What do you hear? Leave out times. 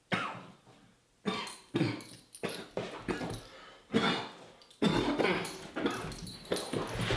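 A man choking.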